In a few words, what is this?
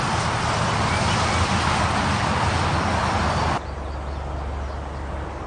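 traffic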